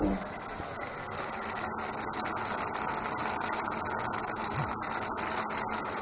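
Pot of wheat rice with ground meat boiling on a gas stove: a steady hiss of bubbling with a fine crackle.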